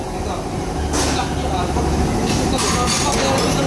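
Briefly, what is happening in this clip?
Metal workshop noise: scattered sharp clanks and knocks of steel parts being handled, over a steady machine hum.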